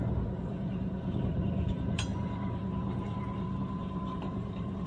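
LXD2 narrow-gauge diesel locomotive running along the line: a steady low engine drone and rumble. A sharp click comes about two seconds in, followed by a thin steady whine.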